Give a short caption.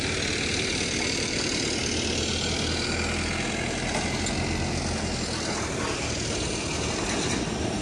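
Steady running noise of a Boeing 737-500 airliner's CFM56 jet engines, with a faint high whine.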